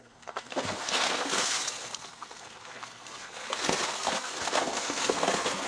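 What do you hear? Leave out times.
Water splashing and sloshing in a round galvanized stock tank as a white tiger thrashes and plays in it. The splashing comes in repeated bursts.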